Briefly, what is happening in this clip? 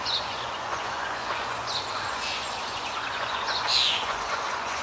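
Birds chirping.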